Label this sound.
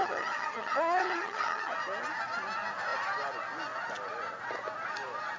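goose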